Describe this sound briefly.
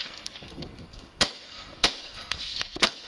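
An AR-15-style rifle fired rapidly in quick strings of shots.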